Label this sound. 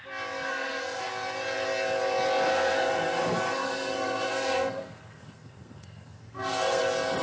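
train horn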